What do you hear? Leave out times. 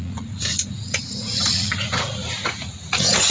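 American bully's breathing and mouth noises.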